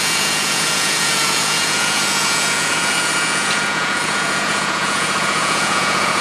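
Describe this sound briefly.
John Deere 316 garden tractor's engine running under load as it pulls a moldboard plow through sod, with a steady whine.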